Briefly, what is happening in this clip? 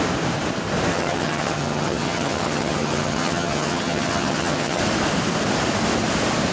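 Steady rushing noise of whitewater rapids on a mountain creek below the track, mixed with wind on the microphone and the running noise of a narrow-gauge train.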